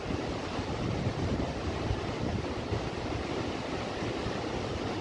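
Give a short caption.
Tall waterfall plunging onto rocks and the stream rushing over the boulders below it: a steady, dense rush of falling water.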